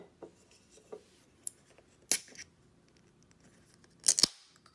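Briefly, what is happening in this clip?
A can of coffee being handled, opened and poured: a string of sharp clicks and knocks of the can on the table and glass.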